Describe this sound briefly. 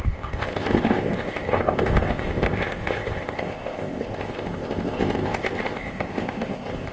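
Mountain bike riding down a dirt singletrack: a steady rumble and crunch of knobby tyres on dry dirt and loose stones, with frequent knocks and rattles from the bike over bumps.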